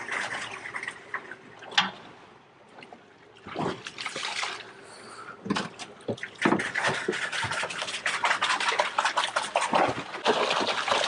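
Water splashing and sloshing at the boat's side as a hooked tuna is hauled in hand over hand on the line, with sharp knocks among the splashes. The splashing is busiest and loudest in the second half.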